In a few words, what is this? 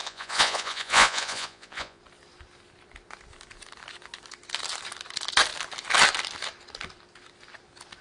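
card pack wrapper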